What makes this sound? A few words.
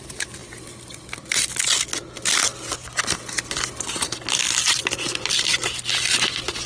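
card pack wrapper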